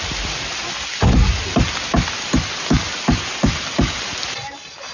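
A blade chopping into the trunk of a gaḏayka (Darwin stringybark) tree to cut away its bark: about eight sharp knocks, two or three a second, starting about a second in and stopping after about four seconds. Under them is a steady hiss of light rain, which drops away near the end.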